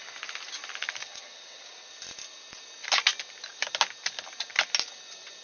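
Manual sheet-metal folder at work. Light metallic clicks come first as a small metal piece is set under the clamp bar. Then, through the middle and latter part, a run of sharp metal clanks and rattles as the folder is worked and the piece is folded.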